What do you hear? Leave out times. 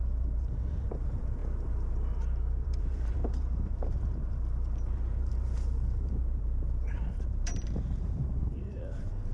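Sportfishing boat's engine running with a steady low rumble.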